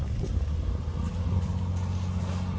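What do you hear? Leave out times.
Diesel engines of earthmoving machinery running.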